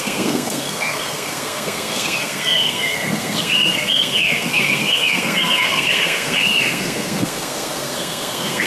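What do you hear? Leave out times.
Forest songbirds singing in repeated bouts of quick, twittering notes over a steady outdoor background hiss.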